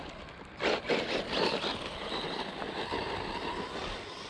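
Small electric RC car driving over gravel: its motor whines while the tyres crunch and scatter gravel, with loud bursts in the first two seconds and a steadier run after.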